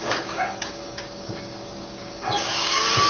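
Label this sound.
power screwdriver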